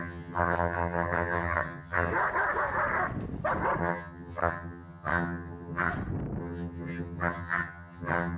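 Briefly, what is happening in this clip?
German Shepherd barking hard and fast in repeated runs.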